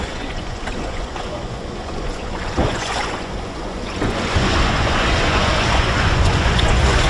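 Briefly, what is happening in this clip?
Stormy wind and surf: a steady rush of waves and wind.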